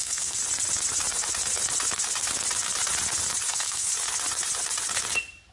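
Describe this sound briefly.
10,000-volt DC plasma discharge between copper ring electrodes crackling and hissing steadily, a dense run of rapid snaps, as the glow is driven around the ring by the magnet's field.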